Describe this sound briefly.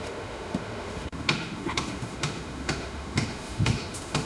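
Fresh corn being husked by hand.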